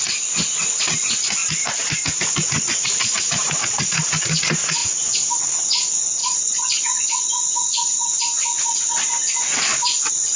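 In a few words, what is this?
insects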